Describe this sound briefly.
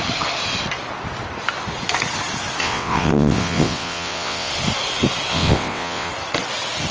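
A BMX bike riding a concrete skatepark bowl: tyres rolling over a steady rushing background, with scattered sharp knocks from landings and pedal or peg strikes. Voices are heard briefly now and then.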